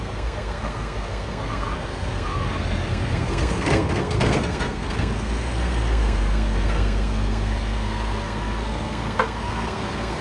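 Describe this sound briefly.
UD Quester heavy truck's diesel engine running steadily under load on the climb.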